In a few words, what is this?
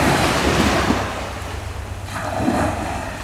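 ocean waves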